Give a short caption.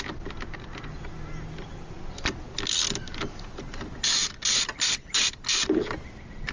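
Hand socket ratchet clicking in short bursts of rapid clicks with pauses between, as the car battery's terminal nuts are worked loose and done up.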